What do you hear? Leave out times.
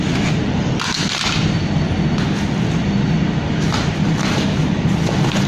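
Cardboard and plastic packing wrap being cut with a box cutter and torn off a bicycle rim: short ripping and rustling bursts.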